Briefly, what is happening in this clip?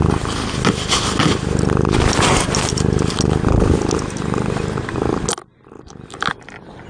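Domestic cat purring right against the microphone while being stroked, with rubbing and bumping of fur and hand on the microphone.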